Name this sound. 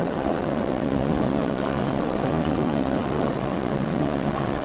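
tram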